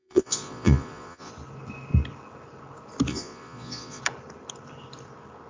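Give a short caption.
Irregular sharp clicks and taps of a computer mouse at a desk, about ten of them.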